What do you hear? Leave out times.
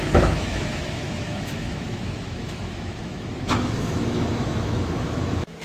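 A car passing close by on a street.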